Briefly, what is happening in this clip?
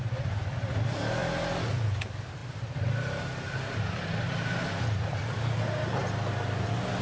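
Side-by-side UTV engines running hard and revving, the throttle rising and falling as the machines push through mud and water.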